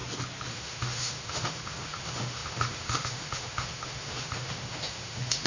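Pen writing on paper: faint, scattered scratches of short handwriting strokes.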